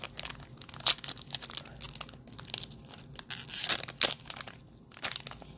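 Crinkling and tearing of trading-card packaging being handled, in irregular crackles, with a louder rip about three and a half seconds in.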